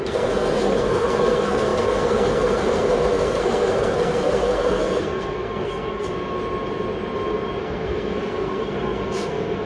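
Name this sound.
machinery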